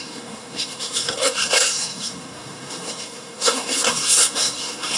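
Handling noise as the radio's wooden cabinet panel is moved: light scrapes and clinks of wood against metal, in two clusters, about a second in and again near four seconds in.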